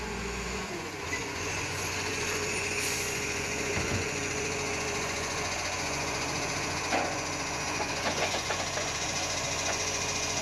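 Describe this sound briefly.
Diesel engine of an Iveco ACCO garbage truck running steadily and growing louder as the truck draws near.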